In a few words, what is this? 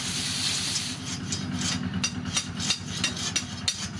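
quenching blade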